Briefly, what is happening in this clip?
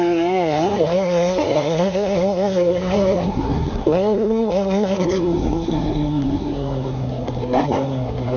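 2011 KTM 150 XC two-stroke single-cylinder dirt bike engine under hard riding, revving up and dropping off again and again as the throttle is worked.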